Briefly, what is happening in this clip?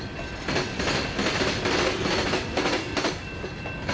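Empty steel coal hopper cars of a long freight train rolling past, their wheels clattering over the rail joints.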